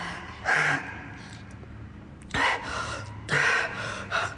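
A man's heavy breathing close to the microphone, four hard breaths about a second apart: he is out of breath after exertion.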